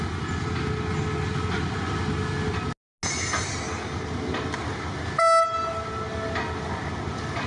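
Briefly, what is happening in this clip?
Diesel locomotive horn over the steady rumble of a passing train.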